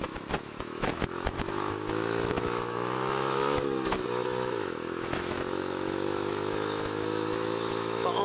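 A 50cc scooter engine running at high revs. The pitch wavers up and down about one and a half to four and a half seconds in, then holds flat and high, with knocks and rattles from the bumpy dirt road.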